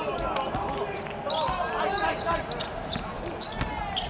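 A basketball being dribbled on a hardwood court, a series of short sharp bounces, with voices in the background.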